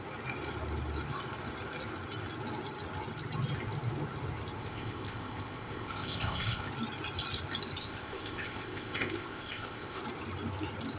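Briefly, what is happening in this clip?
Aloo tikkis (potato patties) shallow-frying in hot oil in a kadhai: a steady sizzling hiss with scattered crackles and a few sharper pops as the patties are laid in one by one.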